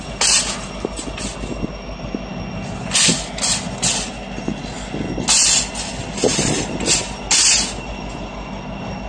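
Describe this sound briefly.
Metal shopping cart rolling and rattling over the concrete of a skatepark, with several short, sharp scraping hisses.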